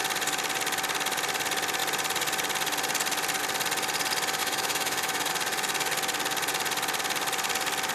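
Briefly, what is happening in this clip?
Steady mechanical whirring with a constant high hum tone, unchanging throughout.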